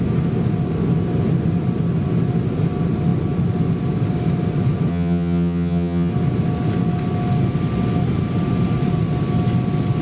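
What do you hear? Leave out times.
Boeing 777 airliner cabin noise in flight: a steady engine and airflow roar with a thin, steady engine whine on top.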